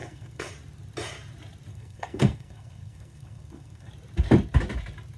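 A few dull knocks and thumps over a steady low hum: one about two seconds in, then a quick cluster of three near the end.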